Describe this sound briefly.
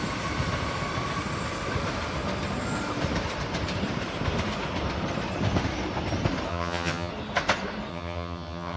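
Sydney Trains Waratah double-deck electric train pulling out and accelerating: its traction motors give a whine that rises in pitch in several stages over the wheel and rail noise. It fades as it draws away.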